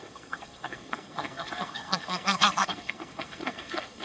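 A flock of mallard ducks quacking, with a dense burst of rapid overlapping calls from about a second and a half to three seconds in.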